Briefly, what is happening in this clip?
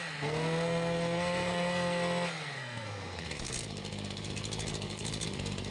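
Small two-stroke brush cutter engine being revved.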